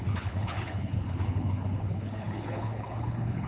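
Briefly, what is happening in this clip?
Diesel engines of concrete mixer trucks and other trucks running as they pass close by on a bend, a steady low drone.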